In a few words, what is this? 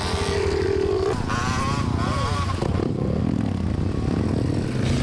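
motorcycle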